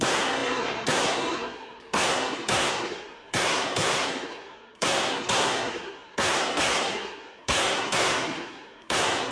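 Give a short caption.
Steyr L9-A2 MF 9 mm Luger pistol firing seventeen shots, mostly as quick double taps, emptying its 17-round magazine with subsonic 158-grain full-metal-jacket rounds. Each report echoes in an indoor range.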